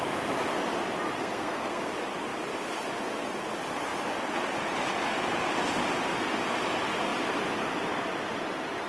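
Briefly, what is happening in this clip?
Storm surf breaking on a pebble beach: a continuous rush of waves that swells and eases as each breaker comes in, with wind gusting on the microphone.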